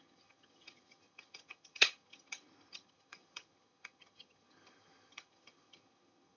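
Hard plastic parts of a Transformers action figure clicking and snapping as they are twisted and pressed, in an irregular run of sharp clicks with one much louder snap about one and a half seconds in: a part being forced that will not lock in.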